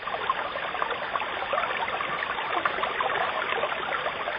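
Running water of a shallow stream, steadily babbling and trickling with many small splashes and gurgles.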